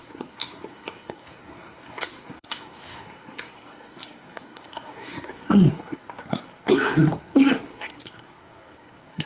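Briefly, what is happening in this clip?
Close-miked chewing of battered deep-fried eggs (kwek-kwek and tokneneng), with many short mouth clicks.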